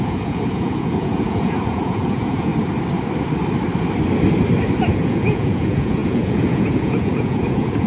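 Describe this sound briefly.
Wind buffeting the microphone over the low rumble of breaking surf, steady throughout.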